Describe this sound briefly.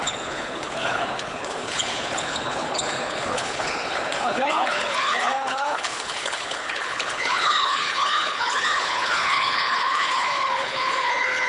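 Badminton hall sounds: sharp clicks of rackets hitting shuttlecocks across several courts, with quick squeaks of shoes on the wooden court floor, over a background of voices.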